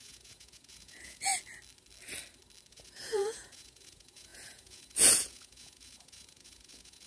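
A woman crying between words: a few short, shaky sobbing whimpers and breaths, with one loud, sharp intake of breath about four and a half seconds in.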